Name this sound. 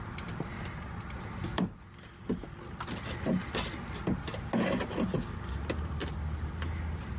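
hand tool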